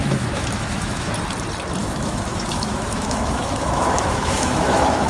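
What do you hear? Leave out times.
Water running steadily out of an open garden hose, pouring and splashing.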